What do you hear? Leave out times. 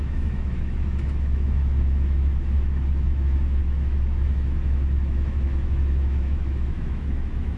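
Scania OmniCity city bus under way: a loud, steady low engine and road rumble that rises and falls a little.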